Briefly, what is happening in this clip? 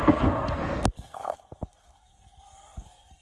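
Underwater sound through a smartphone microphone in a swimming pool: a muffled rush of water and bubbling.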